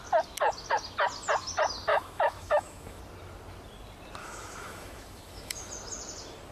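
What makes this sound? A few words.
turkey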